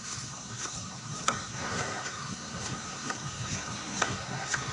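Sliced Sumenep shallots deep-frying in oil in a large wok over a gas flame: a steady sizzle broken by scattered sharp pops, three of them louder than the rest.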